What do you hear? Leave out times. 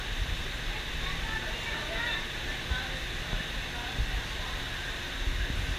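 Steady outdoor background noise with a low rumble and faint scattered voices.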